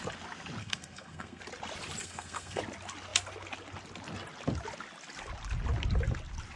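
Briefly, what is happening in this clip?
Water washing around a fishing kayak, with frequent knocks and clatter against the hull and gear on board.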